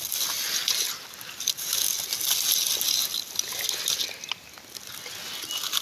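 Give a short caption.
Scattered light crackling and rustling of dry leaves and twigs, as if stepped on or pushed through in forest undergrowth.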